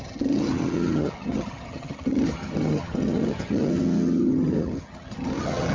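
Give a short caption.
KTM dirt bike engine revving hard in repeated bursts, its pitch rising and falling, as it climbs over rocks under load.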